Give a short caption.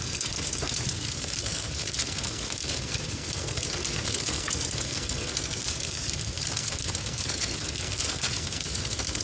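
Burning wood fire: a steady low rumble of the blaze with frequent sharp crackles and spitting from the burning wood.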